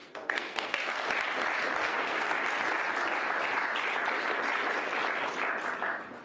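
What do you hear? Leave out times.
Audience applauding.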